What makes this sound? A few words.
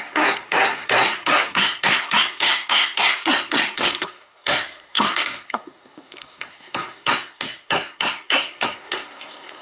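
cleaver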